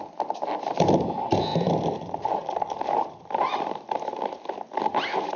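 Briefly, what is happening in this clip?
Steel rebar lengths knocking and scraping against each other and the concrete forms as they are handled, in an irregular run of clanks and rattles.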